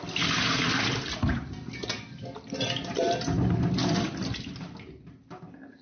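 Tap water running into a stainless steel pot and water being poured out of the pot into a stainless steel sink, with a few sharp knocks of the metal pot. The water sound fades out about four and a half seconds in.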